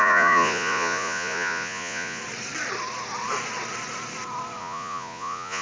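A high, wavering voice for under a second at the start, then a faint, steady held tone.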